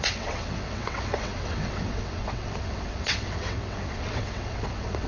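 Two sharp clicks about three seconds apart, snap fasteners on a baby carrier's fabric hood being worked by hand.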